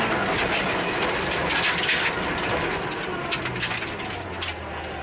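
Rally car heard from inside the cabin on a gravel road. The high engine note cuts away at once as the driver comes off the throttle, leaving road noise and many sharp ticks of gravel against the car. A low, steady engine hum comes back about three and a half seconds in.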